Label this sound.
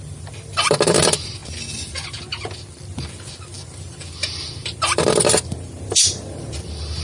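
cockatiel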